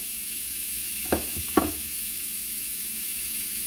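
Diced bacon sizzling steadily as it fries in a frying pan, fried and shrunk down, nearly done. Two knocks about half a second apart come a little over a second in.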